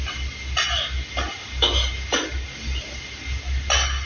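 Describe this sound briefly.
Metal spatula stirring in a steel wok, scraping and clanking against the pan at an irregular pace, over a faint steady high tone.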